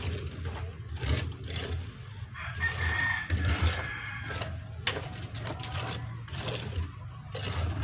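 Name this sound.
rooster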